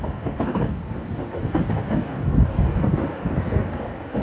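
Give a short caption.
Narrow-gauge railway carriage on the move, heard from an open-sided carriage: a steady rumble of wheels on the track, with irregular knocks and clatter as the coaches ride over the rails.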